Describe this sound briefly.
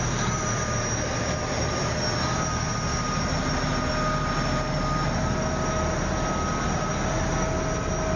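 Chao Phraya express boat's diesel engine running steadily under way: a constant low drone with a high whine held on a few steady tones, mixed with the rush of its wake against the hull.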